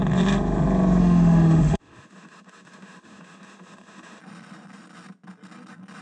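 Chevrolet Camaro's exhaust, loud: the engine blips up and back down, then holds a steady raised rev. About one and a half seconds in, the sound cuts off abruptly, leaving only a faint low hum.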